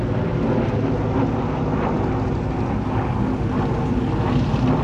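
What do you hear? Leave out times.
Lockheed P-38 Lightning's twin Allison V-12 piston engines droning in a flypast, the engine pitch sliding as it passes.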